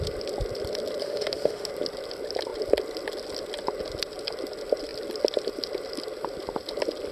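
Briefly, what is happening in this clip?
Underwater ambience heard through a submerged camera: a steady hiss scattered with fine crackling clicks.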